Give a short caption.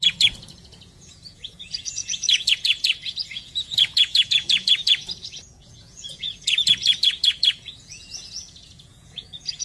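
Bar-winged prinia (ciblek) singing.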